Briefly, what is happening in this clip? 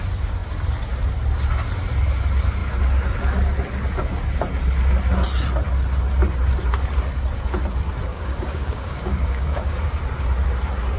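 Chicken tocino sizzling in a frying pan while metal tongs stir it.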